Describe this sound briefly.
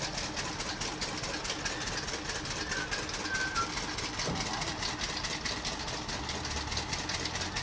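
An engine running steadily with a rapid, even clatter.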